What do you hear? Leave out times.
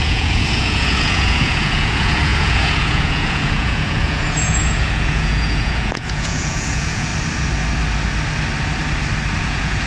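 Diesel engine of a three-axle double-decker bus pulling away from its stand and driving off, a steady low rumble.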